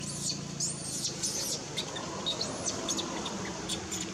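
Small birds chirping: a quick run of high, arching chirps over the first three seconds and a few short ones near the end, over a faint low hum.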